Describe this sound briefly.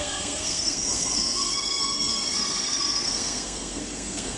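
Hokuso Railway 7300-series electric train braking to a stop at the platform.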